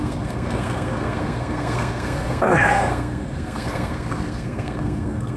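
Sea water lapping around a swimmer and wind buffeting the microphone over a steady low drone, with one short vocal cry about two and a half seconds in whose pitch falls steeply.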